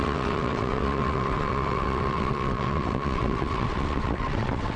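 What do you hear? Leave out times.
Go-kart engine running at speed, its pitch dipping and rising slowly as the kart brakes for corners and accelerates out of them, with wind rushing over the helmet-mounted microphone.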